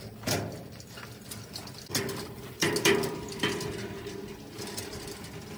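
Galvanized steel water trough rattling and knocking on a metal-mesh garden cart pulled over bumpy grass, with a handful of sharp clanks, several of which leave the trough ringing briefly; the loudest come about three seconds in.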